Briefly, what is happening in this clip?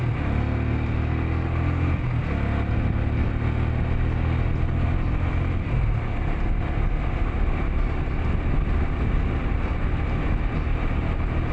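Motorcycle engine running steadily while riding at road speed, under heavy wind rumble on the microphone.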